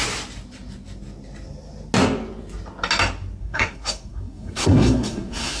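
Metal knocks and clunks from a hand-loaded oil friction-test machine being opened up after it seized, as its lever arm is handled and the test roller taken out. There is a sharp clunk about two seconds in, a few lighter knocks, and the loudest clunk about five seconds in.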